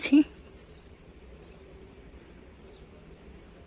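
Crickets chirping in a steady run of high-pitched pulses, about two a second. A short vocal sound from a person, the loudest thing, comes about a quarter of a second in.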